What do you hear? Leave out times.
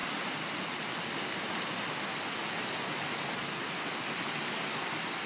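Steady rush of creek water pouring over small rock-ledge waterfalls.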